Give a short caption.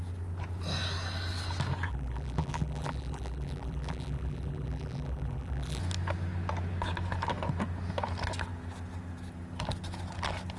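Scattered clicks, clanks and short scrapes of metal tools and the camera being handled and set down under a car, over a steady low hum.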